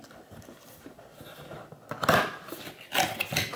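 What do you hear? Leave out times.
Cardboard product box being opened by hand: the top flap is pried and slid open, giving scattered clicks and scrapes.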